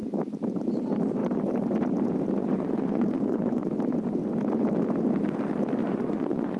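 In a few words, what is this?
wind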